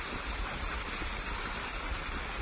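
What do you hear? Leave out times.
Steady rushing of a small stream flowing, an even wash of water noise with a low rumble underneath.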